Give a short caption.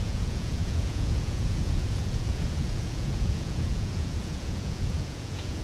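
Steady rushing noise: wind buffeting the camera's microphone, a low fluttering rumble under a constant hiss.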